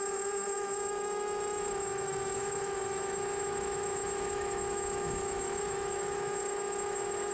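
Electric motors and propellers of a 250-size FPV racing quadcopter whining steadily in flight, heard close up from the onboard camera. The pitch holds nearly constant with a slight wavering, along with a thin high steady tone.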